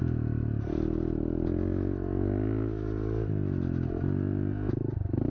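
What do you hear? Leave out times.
Honda CRF110F's small single-cylinder four-stroke engine, fitted with an aftermarket exhaust, revving up and down under short bursts of throttle on a slow, rough trail. The pitch rises and falls repeatedly.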